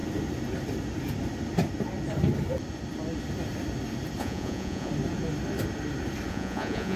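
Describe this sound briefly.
Yongin EverLine light-metro train running along elevated track, a steady rumble of wheels and running gear heard from inside the front car.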